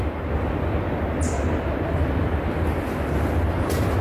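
Low, steady rumble of outdoor background noise on a handheld recording, with a brief high chirp about one and a half seconds in and a short click near the end.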